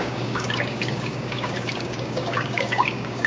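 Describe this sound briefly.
Wooden spoon stirring liquid broth in a stainless steel stockpot: quiet swirling and sloshing with a few light taps.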